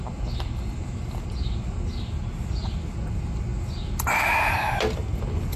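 A bird chirps repeatedly and faintly over a low background rumble. About three and a half seconds in comes a breathy exhale after a swig of beer, followed by a sharp clink as a glass beer bottle is set down on a glass tabletop.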